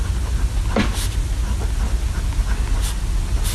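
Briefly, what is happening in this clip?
Pilot Custom 823 fountain pen with a medium nib scratching across Rhodia 90 gsm paper in short writing strokes.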